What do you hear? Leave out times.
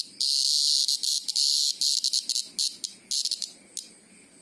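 Green cicada screaming while held between the fingers, a loud, shrill, buzzing call.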